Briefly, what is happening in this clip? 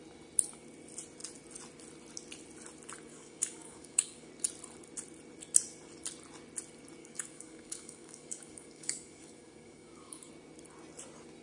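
Eating by hand from a stainless steel plate: fingers mixing food against the metal, with chewing and mouth sounds.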